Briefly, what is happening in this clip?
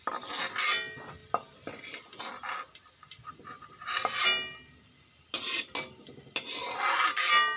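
Metal ladle stirring and knocking against a metal wok while peas and carrots sizzle in hot oil.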